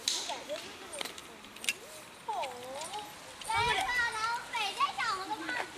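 Children's voices calling and shouting, busiest from about three and a half seconds in, with a few light clicks.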